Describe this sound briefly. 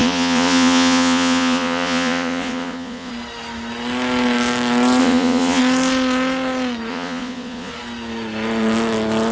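Jaguar Mk1's straight-six engine held at high revs through a burnout.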